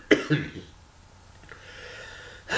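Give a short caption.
A man coughing into his fist while ill.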